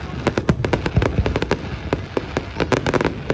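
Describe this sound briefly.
Fireworks display: many quick bangs and crackles in close succession.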